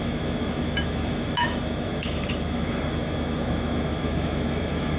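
Steel spoon clinking against a glass dish a few times while spreading jelly, the loudest clink a little past a second in, over a steady fan-like hum.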